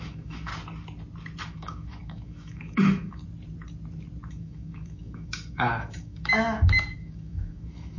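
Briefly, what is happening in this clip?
Crunchy cheese puff balls being chewed, a run of small crunches.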